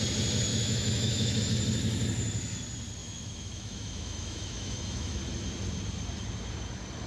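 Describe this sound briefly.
Class 56 diesel locomotive 56091 thrashing under full power as it pulls away with a train, its Ruston-Paxman V16 engine drone growing louder.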